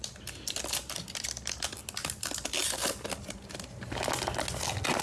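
Foil wrapper of a Mosaic basketball card pack being torn open and crinkled by hand: a dense run of crackles, with a louder burst of crinkling near the end as the cards are pulled out.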